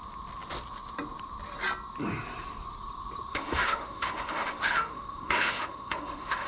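Metal spatula scraping across the steel top of a Blackstone flat-top griddle in a few short strokes spread over several seconds, over a steady background hiss.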